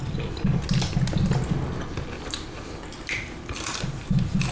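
Close-up eating sounds: chewing and soft mouth clicks from people eating pho, with a few short, sharper bites, one into a rice-paper spring roll near the end.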